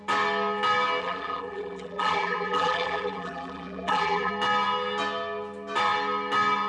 Cogollos Vega - Andalousie
Église de l'Annonciation
Granada, Andalucía, España, August 2015